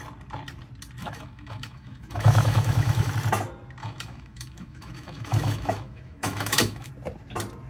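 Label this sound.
sewing machine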